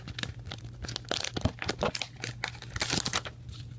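Packaging being handled and torn open, irregular crinkling and tearing with sharper crackles about a second in and again near three seconds.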